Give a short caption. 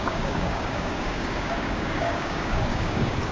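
Outdoor ambience: a steady, even hiss of wind and open air.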